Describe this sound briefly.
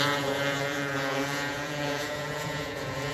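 A winged 270 micro sprint car's engine runs at speed.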